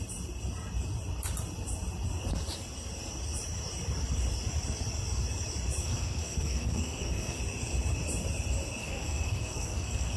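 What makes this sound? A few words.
background noise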